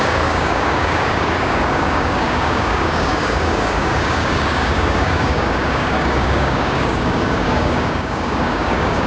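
Steady city street traffic noise: a continuous wash of passing road vehicles.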